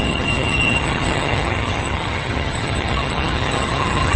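Busy city street traffic: a steady rumble of passing cars and buses.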